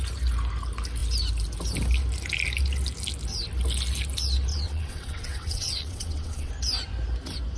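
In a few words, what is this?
white-eye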